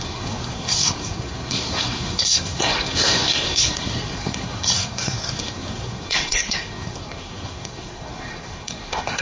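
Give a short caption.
Metal spoon stirring a thick stew in an aluminium pressure cooker, scraping and clinking against the pot's sides.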